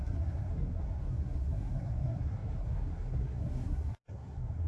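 Steady low rumble of road and engine noise inside the cab of a moving pickup truck. The sound drops out for an instant about four seconds in.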